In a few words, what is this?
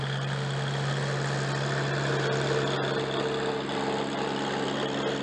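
tractor engine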